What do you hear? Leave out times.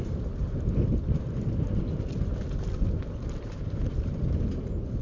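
Wind rumbling hard over a GoPro's microphone as a mountain bike rides fast down a dirt trail. Light clicks and rattles come from the bike over the ground.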